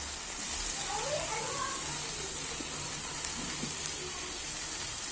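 Sausages sizzling steadily on a charcoal barbecue grill, a soft even hiss.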